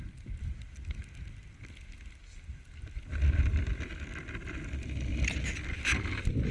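Dog sled running over snow behind a husky team: a low rumble of wind and vibration on the sled-mounted microphone, with the hiss and rattle of the sled growing louder about three and a half seconds in as the sled jolts, and a few sharp knocks near the end.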